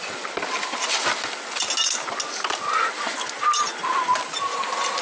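Clicks, knocks and scrapes of a climber moving up rock: climbing gear clinking, shoes and hands on the rock and branches rustling, loudest about two seconds in. A faint wavering tone comes in during the second half.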